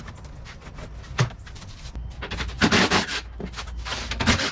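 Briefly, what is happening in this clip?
Sped-up work sounds from stripping a golf cart: fast, irregular clicks, knocks and rattles of parts and tools being handled, with a few louder short bursts, over a steady low hum.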